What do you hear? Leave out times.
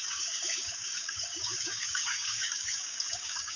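Water trickling and dripping in thin streams off a mossy rock overhang into a shallow pool: a steady splashing hiss with many small drops landing throughout.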